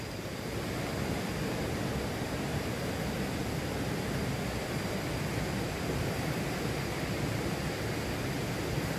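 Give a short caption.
Steady, even rushing noise of running stream water.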